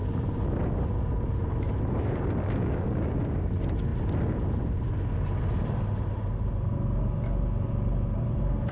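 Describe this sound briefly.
Fishing boat's engine and hydraulic pot hauler running steadily with a low hum and a steady whine as a string of lobster pots is hauled in.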